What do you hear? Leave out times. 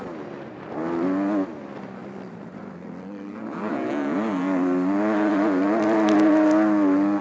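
Kawasaki KX250F's four-stroke single-cylinder engine revving hard and dropping off again and again as the rider opens and shuts the throttle and shifts gears around a motocross track. The pitch climbs in loud stretches and falls away between them, heard up close from a camera on the front fender.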